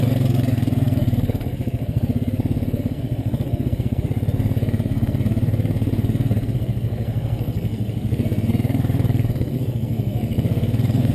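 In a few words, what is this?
ATV engine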